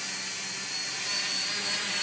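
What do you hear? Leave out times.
The electric motors and propellers of a homemade tricopter running in flight.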